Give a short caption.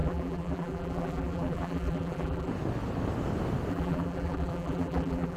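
Steady rumble of tyres and wind from a car cruising along a highway, holding an even level throughout.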